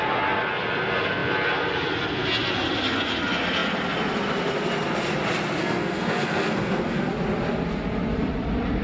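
Airbus A340-300's four CFM56 turbofan engines at takeoff climb power as the airliner passes overhead: a loud, steady jet roar with whining tones that slowly fall in pitch, and a deeper rumble building over the last couple of seconds.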